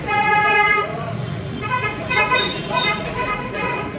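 A horn sounding: one held note for most of a second, then a run of shorter notes at changing pitches.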